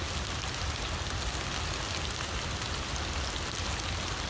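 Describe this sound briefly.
Steady rain falling on leaves and ground, an even hiss dotted with scattered sharp drip ticks.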